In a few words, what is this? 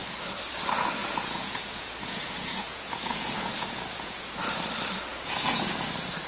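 baby snoring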